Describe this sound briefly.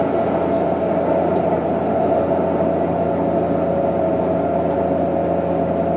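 Tokyo Metro 06 series electric train running at speed, heard inside the passenger car: a steady rumble of wheels on rail under a steady motor whine.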